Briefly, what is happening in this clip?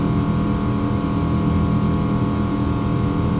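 Steady cabin noise inside a Boeing 777-200ER in flight: a constant drone of jet engines and airflow with several fixed humming tones, unchanging throughout.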